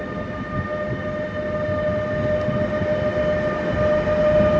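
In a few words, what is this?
freight train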